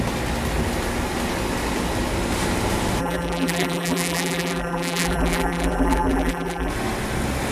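Off-road vehicle engine running steadily, with a constant rushing noise over it.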